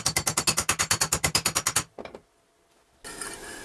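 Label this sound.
hammering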